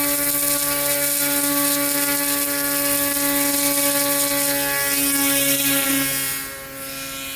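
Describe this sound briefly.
Electric motor and propeller of a 1.8 m fixed-wing model aircraft (Maja) spinning up to a steady high whine while held for a hand launch.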